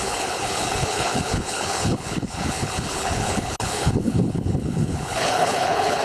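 Stationary rack-railway steam locomotive hissing steam at a water crane. After a brief break about four seconds in, water gushes from the crane into its tank with a steady hiss.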